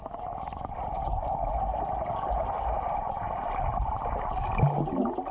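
Stream water heard from under the surface: a steady muffled rush over a low rumble, as a submerged camera picks it up. About four and a half seconds in comes a short rising muffled tone.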